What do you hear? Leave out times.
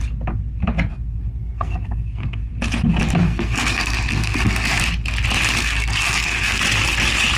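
A cardboard LEGO set box being handled and opened, with scattered taps and tearing sounds.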